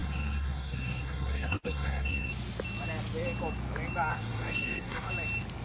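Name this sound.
reversing alarm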